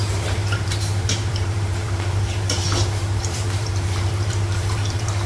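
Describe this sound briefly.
A steady low electrical or machine hum, with scattered light clicks of spoons against bowls and dishes.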